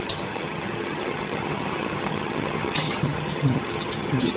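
Handling noise from a 125 mm marble cutter's steel base plate being tilted on its bevel: a faint click, then a sharper metallic knock about three seconds in, over low room hiss.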